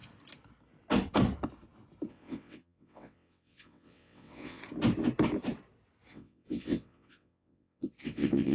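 Plastic thermostat housing being pressed and snapped onto its wall base plate: scattered sharp clicks and knocks, the loudest about one and a half seconds in, a scraping rustle around the middle, and a rapid run of clicks near the end.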